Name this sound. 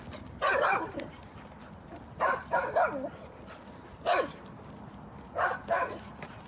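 dog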